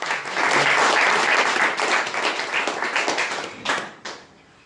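Audience applauding for about four seconds, then dying away.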